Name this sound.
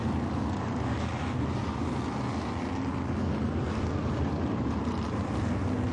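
mechanical drone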